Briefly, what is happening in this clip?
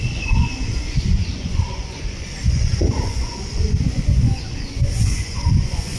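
Open-air ambience: birds chirping.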